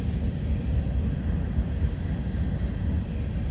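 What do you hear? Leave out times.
Freight train of tank cars and covered hoppers rolling past at steady speed: a continuous rumble of wheels on rails, with a faint high steady tone over it.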